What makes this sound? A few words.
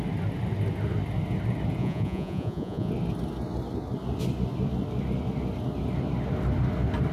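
boat engine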